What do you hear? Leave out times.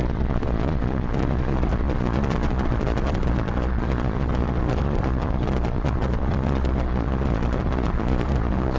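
Heavy wind buffeting on the microphone over the rumble of a vehicle driving on a rough dirt road. The sound is very loud and crackling, close to distortion.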